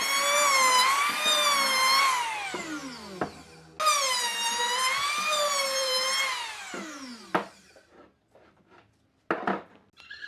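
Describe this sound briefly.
Handheld electric wood planer running under load, its motor pitch wavering up and down as it cuts.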